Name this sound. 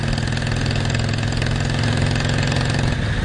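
motorcycle engine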